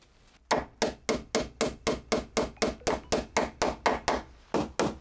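Hammer driving nails through a steel angle bracket into a timber post of a frame. It gives a fast, even run of blows, about four a second, starting about half a second in and stopping shortly before the end.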